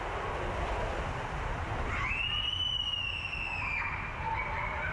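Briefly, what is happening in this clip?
Water rushing and a rider sliding at speed down an enclosed water slide tube, a loud steady rush heard up close.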